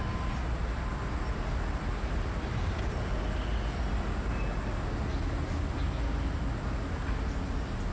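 Insects chirping in a fast, even, high-pitched pulse over a steady low outdoor rumble.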